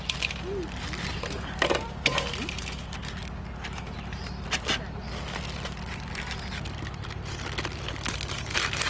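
Plastic instant-noodle packets crinkling and tearing as they are opened, with dry noodle blocks set down on a steel tray: a string of short, sharp crackles and taps, busiest near the end.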